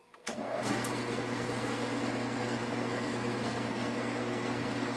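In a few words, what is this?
metal lathe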